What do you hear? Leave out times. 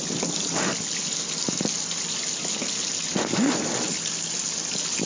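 Water spraying onto a metal gas grill, hissing steadily and splashing and streaming off its lid and panels, with scattered sharper splashes.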